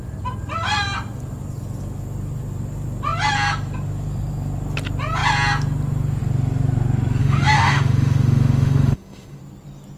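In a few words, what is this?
chicken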